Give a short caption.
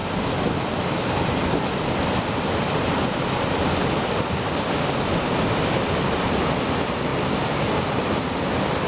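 Mountain waterfall cascading over rock ledges: a steady, loud rush and splash of falling water.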